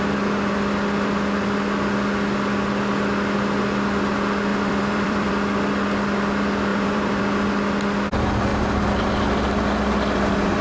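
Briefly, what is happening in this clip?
A steady outdoor hum with a constant low tone and a hiss.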